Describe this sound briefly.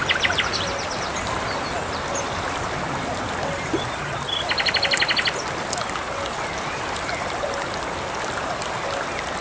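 Forest ambience: a steady rush of running water.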